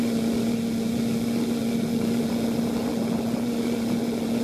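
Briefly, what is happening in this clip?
Homemade R/C tricopter's motors and propellers buzzing steadily in flight, heard from on board.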